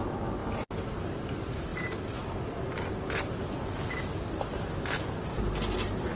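Hushed open-air gathering standing in silence, broken by about a dozen scattered sharp clicks of camera shutters and two short faint beeps; the sound cuts out for an instant about half a second in.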